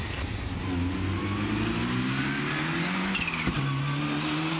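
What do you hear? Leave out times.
Ford Escort RS Cosworth rally car's turbocharged four-cylinder engine driven hard, revs climbing and dropping with each gear change and holding high between them.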